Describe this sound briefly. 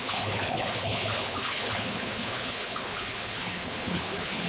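Steadily running water.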